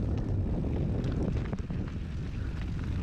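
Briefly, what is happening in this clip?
Wind buffeting the microphone while a mountain bike rides a rough trail, with frequent sharp clicks and knocks of the bike rattling over bumps.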